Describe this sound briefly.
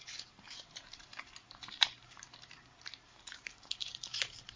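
Smooth-coated chihuahua chewing and licking watermelon: faint, irregular wet mouth clicks and smacks.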